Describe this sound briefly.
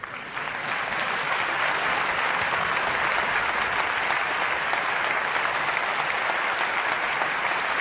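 Concert-hall audience applauding.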